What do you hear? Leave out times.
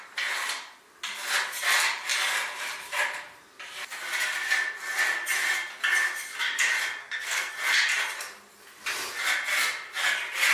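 Repeated hand strokes scraping and rubbing across fresh cement plaster, in uneven bursts with short pauses.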